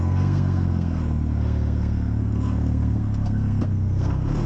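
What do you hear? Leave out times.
Off-road rock-crawler engine running, its pitch rising and falling as the revs change, with scattered knocks and clatter from the vehicle.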